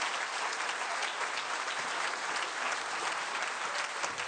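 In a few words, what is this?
audience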